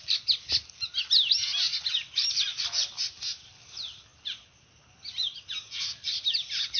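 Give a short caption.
Many small songbirds chirping and twittering at once.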